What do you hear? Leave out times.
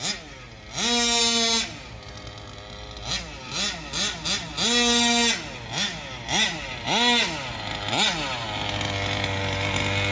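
Taylor 35cc two-stroke engine with an Olimat tuned pipe, in a KM Baja 5T RC buggy. It blips in short rising-and-falling revs.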